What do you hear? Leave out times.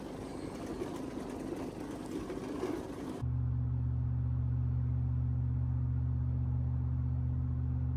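The Cummins-diesel 1992 Dodge D350 truck drives over rough grass ground, its engine buried in a loud, noisy rush.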